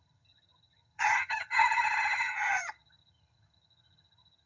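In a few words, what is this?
rooster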